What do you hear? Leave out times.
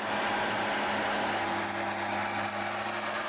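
Heavy diesel engines of a Komatsu crawler dozer and a bogged-down forestry skidder working hard as the dozer pushes the skidder out of mud.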